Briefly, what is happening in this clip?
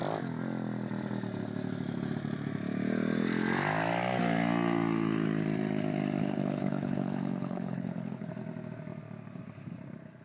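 125cc pit bike's single-cylinder four-stroke engine running and revving.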